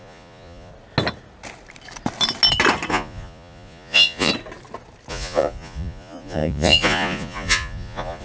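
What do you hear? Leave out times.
Glass bottles clinking and knocking against each other as they are pulled out of rubbish and dropped among other empty bottles, in irregular clusters of sharp clinks with a short ring.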